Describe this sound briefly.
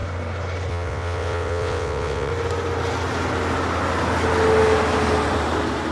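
B-double semi-trailer truck passing at highway speed.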